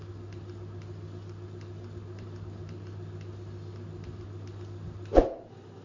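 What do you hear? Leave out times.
Small DC gear motor of a toy RC tractor running steadily with a low hum and faint regular ticking as it pulls a brick-loaded trailer.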